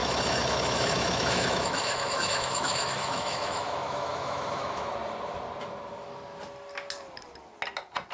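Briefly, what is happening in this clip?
Milling machine spindle running with a carbide end mill cutting the side of a metal workpiece in a vice.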